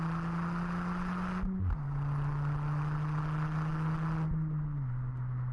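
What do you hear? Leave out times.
Ford Fiesta ST's turbocharged 1.6-litre four-cylinder with a Bull-X 76 mm exhaust, heard from inside the cabin: revving hard under full throttle.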